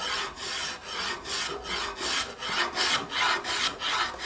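Spokeshave shaving wood from a guitar neck by hand in quick short strokes, about three a second, each a brief dry hiss.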